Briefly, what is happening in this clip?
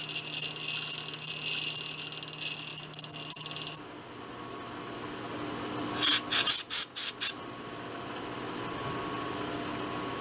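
Milling cutter taking a light cut in metal, giving a steady high-pitched squeal.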